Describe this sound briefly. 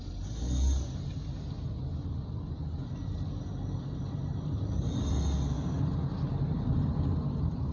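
Mitsubishi Lancer driving slowly, heard from inside the cabin: engine and road rumble building as the car speeds up.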